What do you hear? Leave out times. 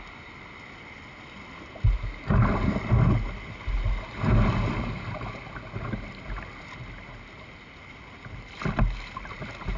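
Kayak paddling: irregular paddle splashes and drips.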